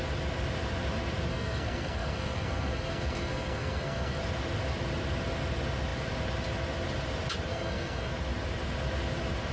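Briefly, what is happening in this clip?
Steady cockpit noise of a Bombardier Challenger 350 business jet on approach.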